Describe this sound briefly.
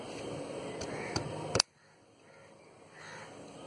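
Outdoor background noise with faint bird chirps.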